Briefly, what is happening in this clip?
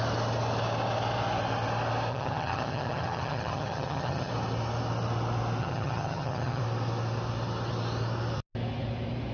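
Heavy diesel truck with a tandem-axle trailer driving past close by.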